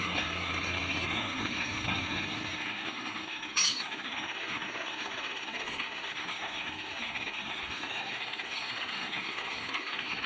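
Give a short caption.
Steady, fast rattling machinery noise on a construction site.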